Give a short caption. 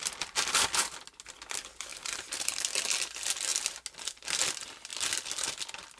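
Plastic zip-lock bag crinkling in repeated bursts as hands turn it over and work at its seal.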